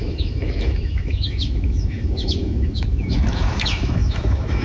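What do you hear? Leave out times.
Small birds chirping.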